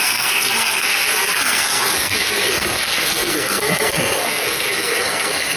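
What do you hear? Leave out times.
Fast-flowing, muddy river water rushing and lapping around a bamboo raft as it crosses the current.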